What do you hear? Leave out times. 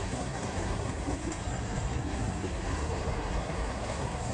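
Freight diesel locomotive's multi-tone air horn sounding four blasts, long, long, short, long: the standard signal for a grade crossing.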